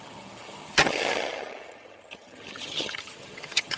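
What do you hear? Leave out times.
A single shot from a Mossberg 590S 12-gauge pump shotgun firing a less-lethal ball round.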